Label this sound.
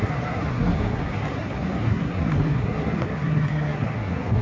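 vehicle engine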